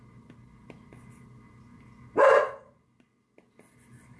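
A dog barks once, a single loud bark about halfway through.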